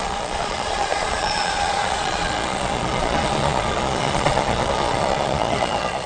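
Loaded container flat wagons of a fast freight train rolling past: a steady rumble and rattle of steel wheels on the rails, easing off slightly near the end.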